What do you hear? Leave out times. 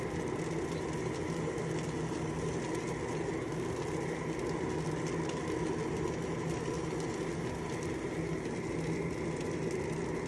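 Propane chile roaster running with a load of green chiles: a steady rush from the burners and a constant mechanical rattle as the mesh drum turns.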